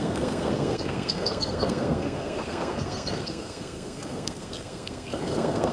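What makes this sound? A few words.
bird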